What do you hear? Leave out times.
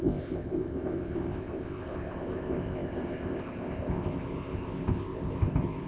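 Sydney Metro Alstom Metropolis driverless train pulling into the platform with a steady wheel-on-rail rumble. Its electric traction motors whine in several tones that fall slowly in pitch as the train brakes and slows.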